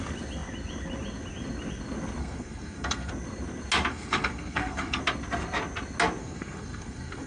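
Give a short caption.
Scattered clicks and knocks of metal camp cookware being handled.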